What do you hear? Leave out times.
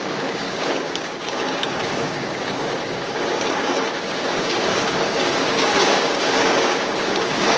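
Heavy rain and gusting wind of a severe thunderstorm: a steady rushing that swells and eases with the gusts.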